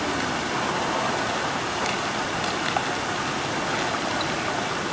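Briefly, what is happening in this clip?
Airport terminal fountain running: water jets arcing and splashing into the basin, a steady rush of falling water.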